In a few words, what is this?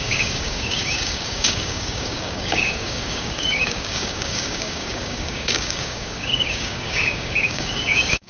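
sickle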